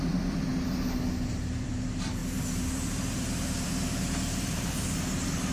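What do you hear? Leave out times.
JCB 4CX backhoe loader's diesel engine running under hydraulic load as the backhoe arm digs and spreads soil.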